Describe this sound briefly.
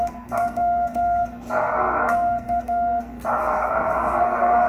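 Morse code sent by hand: a single tone of about 700 Hz keyed in dots and dashes from a 1963 Vibroplex Lightning Deluxe key worked as a sideswiper, with faint clicks of the key's contacts.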